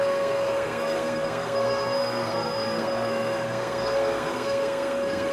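Vacuum cleaner running steadily: a rush of air with a steady motor whine.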